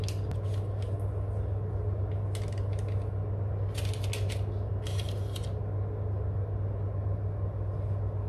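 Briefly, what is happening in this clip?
A steady low hum with a few short scraping sounds now and then: a spatula scraping chickpea-flour batter with agretti out of a glass bowl onto a baking tray lined with baking paper.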